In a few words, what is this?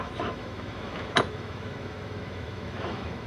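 gauge tool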